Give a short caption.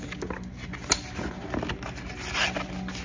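Handling noise: scattered light clicks, taps and scrapes.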